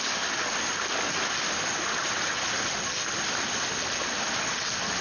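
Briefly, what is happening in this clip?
Steady high-pitched chorus of tropical insects holding two sustained tones.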